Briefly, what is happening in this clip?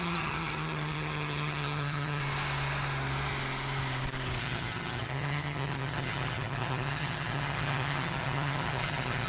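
Pro Stock pulling tractor's diesel engine running flat out under heavy load as it drags a weight-transfer sled.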